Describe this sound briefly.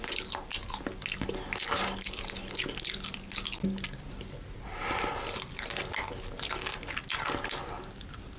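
Close-miked chewing and wet mouth sounds of a man eating rice and fried rohu fish curry by hand, with many sharp smacks and clicks.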